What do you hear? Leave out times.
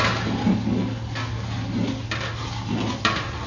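Metal utensils knocking and clanking against large aluminium stockpots now and then, over a steady low hum.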